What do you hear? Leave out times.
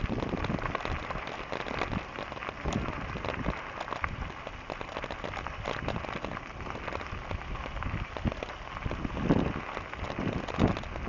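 Bicycle tyres rolling over a gravel path, a steady crackling hiss, with wind buffeting the microphone in gusts.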